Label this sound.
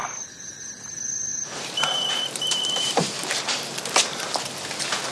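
crickets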